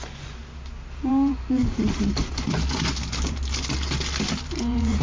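Small clicks and rustles of cosmetic items and packaging being handled, with two brief wordless hums from a woman, one about a second in and one near the end.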